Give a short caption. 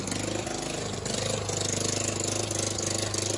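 Walk-behind gas lawn mower running steadily while mowing, its sound swelling and easing as it moves nearer and farther away.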